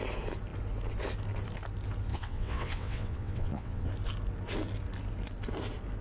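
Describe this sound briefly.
A person biting and chewing tender braised beef off a large bone, close to a clip-on microphone: irregular short clicks, smacks and mouth sounds throughout, over a steady low hum.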